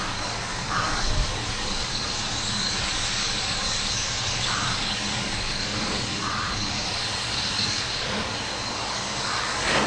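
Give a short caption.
BR Standard Class 9F steam locomotive hissing steam as it works slowly forward.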